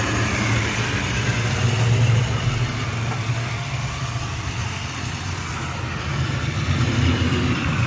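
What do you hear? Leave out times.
TT-scale model train running around the layout.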